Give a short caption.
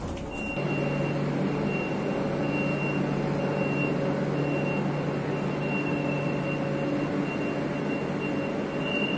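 Madrid Metro train noise: a steady mechanical hum with a high thin whine.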